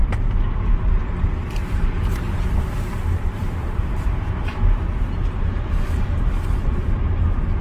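Steady low rumble of road and tyre noise inside the cabin of a slowly moving Tesla, with a few faint ticks.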